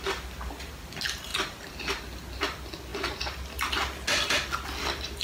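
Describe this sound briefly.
A person chewing and biting food close to the microphone, including crunchy raw red bell pepper: faint, irregular soft crunches and mouth clicks.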